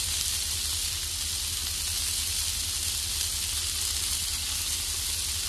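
Burger patties and butter-toasted buns sizzling steadily on a hot flat-top griddle, over a steady low rumble.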